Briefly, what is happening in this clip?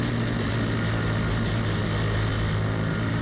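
Briggs & Stratton Animal single-cylinder four-stroke engine of a cage kart running hard on track, heard onboard at close range.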